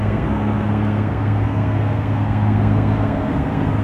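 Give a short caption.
Steady low hum with an even hiss beneath it: the room's background noise, with no distinct event standing out.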